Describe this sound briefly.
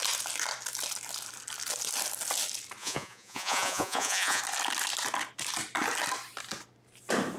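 Plastic and foil packaging of hockey card packs being torn open and crinkled by hand, in stop-start bursts of crackling with short pauses.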